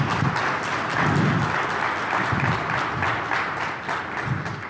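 Audience applauding: many hands clapping in a dense patter that dies down near the end.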